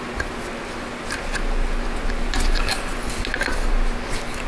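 Scattered small metal clicks and clinks of an adjustable wrench fitting onto and turning a nut on the cover of an antique Kohler generator's diaphragm fuel pump. The sharpest click comes about halfway through, followed a second later by a quick run of three or four clicks, over a faint steady hum.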